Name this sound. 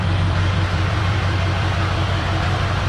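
truck engine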